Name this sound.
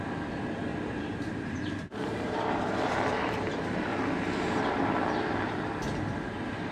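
engine drone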